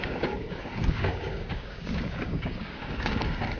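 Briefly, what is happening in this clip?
Enduro mountain bike descending a dirt trail at speed: tyres rolling over the loose ground and frequent knocks and rattles from the bike over bumps, with wind buffeting the microphone.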